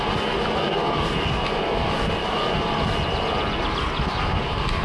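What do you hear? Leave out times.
Electric mountain bike's mid-drive motor whining steadily under assist, over low rumble from wind on the handlebar microphone and tyres on asphalt.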